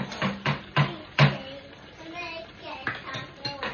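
Small metal spoon clinking against a wok as it dips into the stew's sauce for a taste: a quick run of taps in the first second and a half, the loudest about one and a half seconds in, then a few lighter taps near the end.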